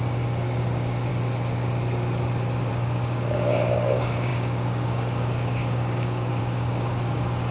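Steady low hum with an even hiss from running aquarium equipment.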